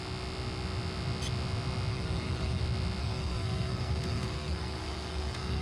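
Steady electrical hum with a faint high whine. A louder rush of air from the cab's blower fan starts right at the end.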